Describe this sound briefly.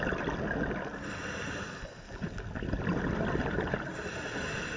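Scuba regulator breathing heard underwater.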